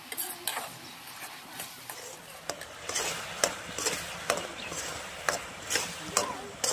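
Karonda berries frying in bubbling oil in a metal kadhai, sizzling steadily. A steel spoon scrapes and clinks against the pan every second or so as they are stirred.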